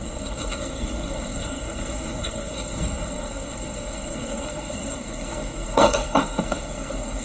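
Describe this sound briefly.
Scattered light clinks and knocks of small hard objects being handled on a craft table.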